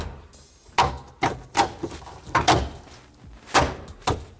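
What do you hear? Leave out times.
Hand smacks on a plastic liftgate trim panel, snapping its retaining clips up into the tailgate.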